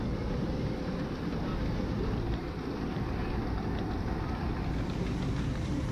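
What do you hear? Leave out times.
Steady rushing noise of a river rapids ride's water channel with rumble on the camera microphone, and indistinct voices.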